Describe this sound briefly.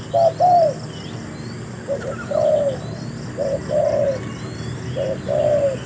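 Spotted doves cooing over and over, short coos in quick groups of two or three with only brief gaps between groups.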